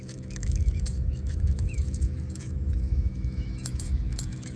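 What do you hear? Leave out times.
Fishing pliers and the metal treble hooks and blade of a spinner lure clicking and clinking as the hooks are worked free of a catfish's mouth: scattered light metallic ticks and jingles.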